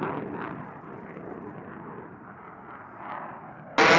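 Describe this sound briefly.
Fighter jet engine roaring as the plane flies past overhead, its rushing noise sweeping up and down in pitch.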